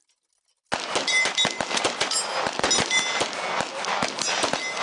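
Rapid, irregular gunfire from several firearms on a busy firing line, shots overlapping, starting about a second in after a brief quiet.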